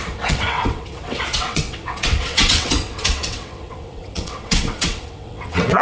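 A Doberman playing on a hardwood floor, with scattered claw clicks and scuffles, then one short, loud bark about five and a half seconds in.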